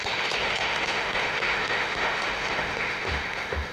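Audience applauding, with one clapper standing out in an even beat of about four claps a second. The applause fades away near the end.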